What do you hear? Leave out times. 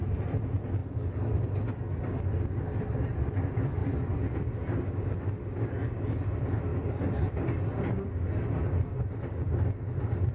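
Diesel locomotive in motion, heard from its front walkway: a loud, steady low rumble of the engine and wheels on the rails, with scattered clicks from the track.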